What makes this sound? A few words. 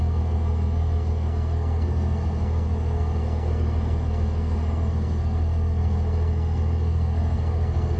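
diesel engine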